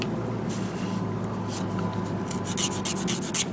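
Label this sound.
sanding stick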